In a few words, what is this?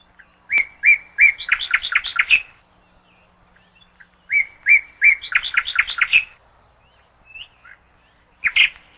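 bird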